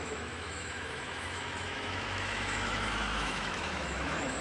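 Road traffic: a diesel truck's engine running at low speed with a steady low hum, and a vehicle swelling past close by around two and a half to three and a half seconds in.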